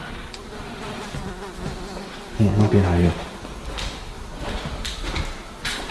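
Flies and mosquitoes buzzing close by, with a few sharp light knocks later on. A short low spoken phrase about halfway through is the loudest sound.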